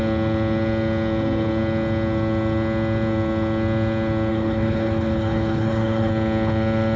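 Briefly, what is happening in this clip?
Steady hum with several held tones from a Viessmann Vitodens 050 gas combi boiler running on low fire, together with the sampling pump of a flue gas analyser drawing gas from its flue.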